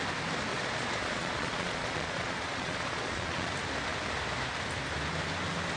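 Steady rain falling, an even hiss with a few faint drop ticks now and then.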